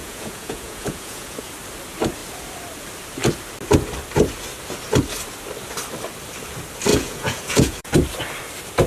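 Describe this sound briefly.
A hand tool knocking and chopping into a packed earthen floor.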